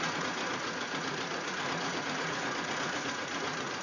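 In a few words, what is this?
sewing machine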